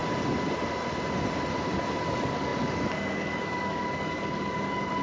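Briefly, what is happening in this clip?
Helicopter noise heard from inside the cabin during a hoist rescue.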